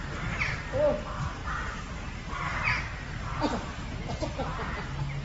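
Crows cawing several times, each call about half a second long.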